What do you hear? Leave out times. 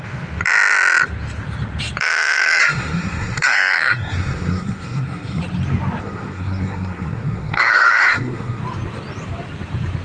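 Pet crow cawing.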